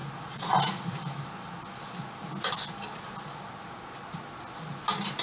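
A spoon clinking and knocking against a bowl and pot a few times while root-vegetable mash (rotmos) is ladled out. There is a single knock about half a second in, a sharper one near the middle, and a short run of clicks near the end, over a quiet background.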